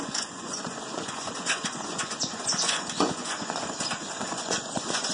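Wheelbarrow loaded with firewood being pushed over a concrete path: a continuous irregular clatter of the logs and barrow knocking as it rolls, with one sharper knock about three seconds in.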